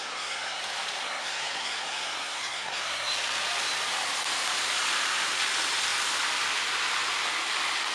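Steady rain hiss on a flooded street, with a car's tyres swishing through standing water. The swish swells from about two and a half seconds in and eases near the end.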